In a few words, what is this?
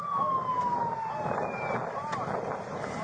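siren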